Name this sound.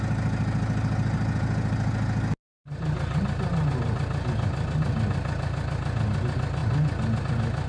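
car exhaust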